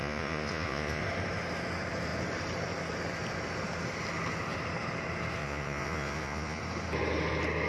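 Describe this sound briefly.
Diesel engines of heavy earthmoving machines running under load, a steady low drone.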